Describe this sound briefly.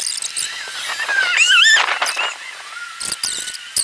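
Soft scratchy strokes of a paintbrush laying primer onto a sanded wooden chair, with birds calling now and then.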